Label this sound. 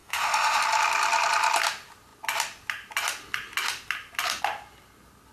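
film camera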